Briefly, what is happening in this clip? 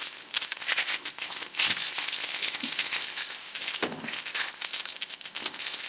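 Crinkly wrapper of a cereal-box toy packet being handled and pulled at by hand to get it open: a dense run of small crackles and rustles.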